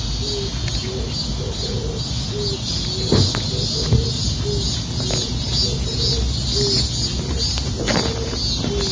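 Insects chirping in a steady pulsing rhythm, about two to three pulses a second, over a low rumble. A few sharp knocks, about three and a half seconds in and again near the end, come from the phone being handled.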